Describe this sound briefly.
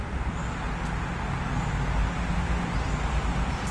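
Steady background noise: a low rumble under an even hiss, with a few faint, short, high clicks.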